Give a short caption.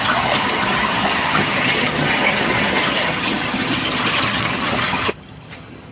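Tap water running steadily over a redfish being rinsed in a steel sink.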